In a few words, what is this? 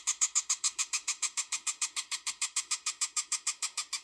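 parrot chick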